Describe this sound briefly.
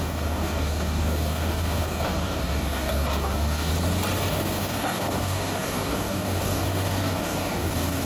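Komatsu D85EX bulldozer's diesel engine running under load with a low, steady drone.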